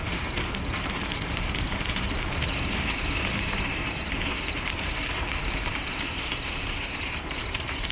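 Mountain bike rolling along a gravel trail: tyres crunching and the bike rattling in a steady stream of small clicks, over a low rumble of wind on the camera's microphone.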